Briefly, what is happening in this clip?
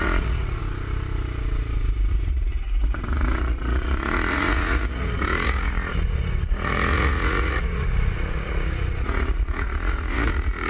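350 BSA scrambler's single-cylinder four-stroke engine ridden hard in a race, revving up and dropping back again and again as the throttle is opened and shut, heard onboard from the rider's helmet.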